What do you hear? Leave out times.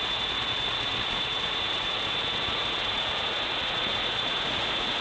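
Electric motor and propeller of an FPV model aircraft in flight, heard from on board: a loud, steady rush of noise with a motor whine that wavers slowly up and down in pitch, over a constant high-pitched whine.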